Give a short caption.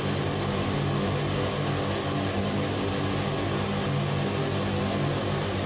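Ventilation fan running steadily: a constant low motor hum under an even rush of air, with no change in speed.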